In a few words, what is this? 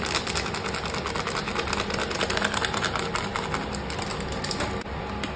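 tapping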